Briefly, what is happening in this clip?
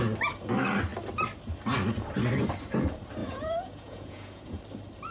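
Puppy-like yips and short growls.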